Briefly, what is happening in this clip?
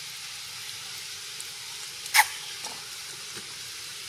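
Steady high hiss of background noise.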